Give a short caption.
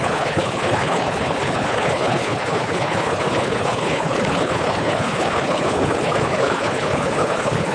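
Waterfall pouring into its plunge pool: a loud, steady rush of falling water with no let-up.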